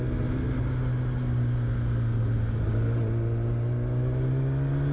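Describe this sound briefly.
Kawasaki ZX-10R's inline-four engine and exhaust under way at steady part throttle, one even note.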